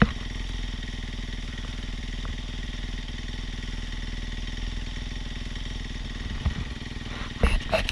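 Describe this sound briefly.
Dirt bike engines idling steadily, with no revving.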